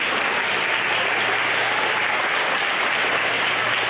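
Audience of seated children and adults applauding steadily.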